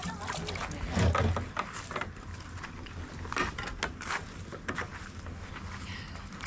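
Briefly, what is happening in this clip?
Water trickling from a plastic jerrycan into a kettle, with small knocks and clatter as the can and kettle are handled.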